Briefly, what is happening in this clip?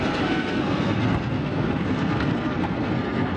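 Roller coaster train on an RMC hybrid coaster (red steel track on a steel lattice structure) running along its track with a steady, loud rumbling roar.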